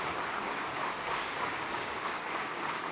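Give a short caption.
Audience applauding, breaking out all at once and holding steady.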